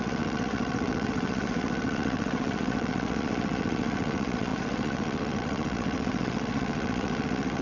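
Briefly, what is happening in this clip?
Briggs & Stratton Vanguard V-twin engine running on a bench, test-run after its ignition coils were refitted.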